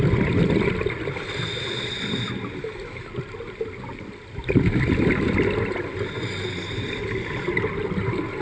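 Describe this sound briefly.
Scuba divers' exhaled regulator bubbles, heard underwater through the camera housing.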